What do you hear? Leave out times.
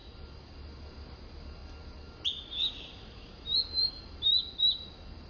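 Cardinal nestlings giving begging calls in the nest: short, high-pitched chirps.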